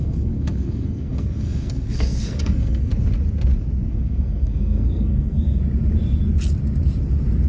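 Car driving in town traffic, heard from inside the cabin: a steady low rumble of engine and tyre noise, with a few faint ticks.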